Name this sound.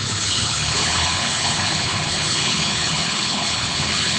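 hiss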